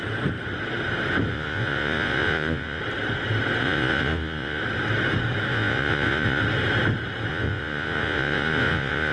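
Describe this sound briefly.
Steady road noise from a car driving on a wet road: tyre hiss with a low engine hum and some wind noise on the microphone.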